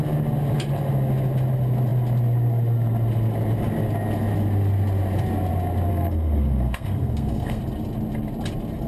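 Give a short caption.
Inside an Opel Kadett GSI 16V rally car, the 16-valve four-cylinder engine runs loud with its note slowly sinking.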